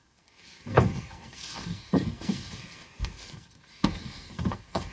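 Footsteps thudding on the wooden steps and floorboards of an old log house as children climb in, about half a dozen heavy steps at uneven intervals.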